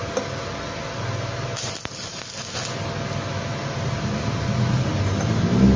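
Stick welding arc struck briefly: a hissing, crackling burst lasting about a second, around one and a half seconds in, over a low steady hum.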